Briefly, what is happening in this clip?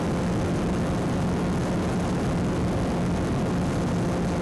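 Turnigy Park 250 2200 kV brushless motor driving a 5x4.3 propeller in flight, a loud steady whine under heavy wind rush on the plane's on-board camera microphone.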